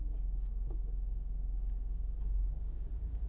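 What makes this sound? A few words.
4x4 vehicle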